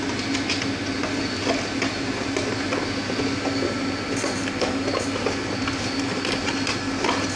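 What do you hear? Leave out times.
Light clicks, ticks and rustles of a thin film sheet and plastic parts being handled inside an opened LCD projector, irregular and scattered, over a steady low hum.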